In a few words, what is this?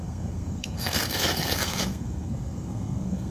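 ferro rod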